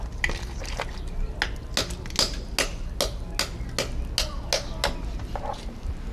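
Land snail shells cracking as they are broken open by hand: a run of about a dozen sharp cracks, two to three a second, loudest in the middle.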